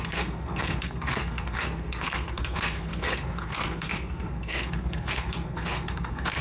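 Hand-twisted pepper mill grinding black peppercorns, a series of short gritty crunches about twice a second.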